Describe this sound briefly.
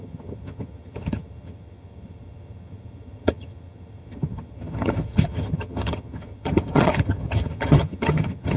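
Irregular clicks, knocks and rattles of hands working on the plastic panels and fittings of a Samsung floor-standing air conditioner.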